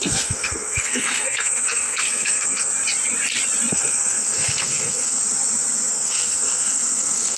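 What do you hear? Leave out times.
Steady, high-pitched insect trill from the surrounding forest.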